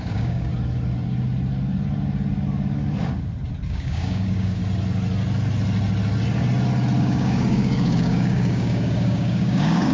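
A second-generation Chevrolet Camaro's engine pulling past under acceleration. The note drops with an upshift about three and a half seconds in, then rises as it revs near the end.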